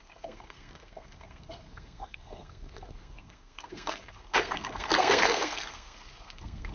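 A hooked rainbow trout being brought to the net at the side of a boat: scattered small ticks and drips, then one loud water splash about four and a half seconds in that lasts just over a second.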